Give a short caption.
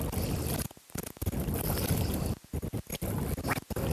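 Wind buffeting the microphone: a steady, dense noise that drops out briefly several times.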